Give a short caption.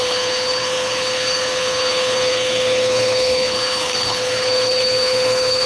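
Vacuum cleaner running with a steady whine, sucking up crunchy debris that crackles through the noise of the motor and airflow.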